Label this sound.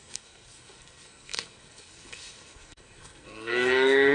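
cow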